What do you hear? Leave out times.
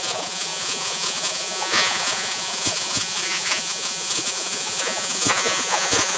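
Short splashes and sloshing of water, several times, as a polar bear paws at and bites a floating blue plastic tank in its pool, over a steady high hiss.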